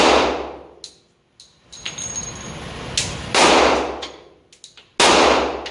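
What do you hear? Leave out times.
Five shots from a Glock 40 10mm long-slide pistol.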